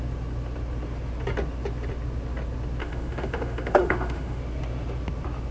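Screwdriver backing out a small screw from behind an all-in-one computer's stand: faint ticks and scrapes, with one sharp click about three and a half seconds in, over a steady low hum.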